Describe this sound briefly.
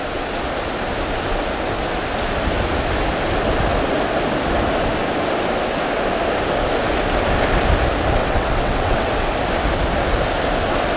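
Ocean surf surging over a shallow reef, swelling louder a few times, with wind rumbling on the microphone.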